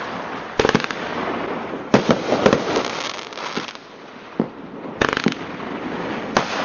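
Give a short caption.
A Winda 'Ta-Dah!' 36-shot, 500-gram consumer fireworks cake firing shot after shot.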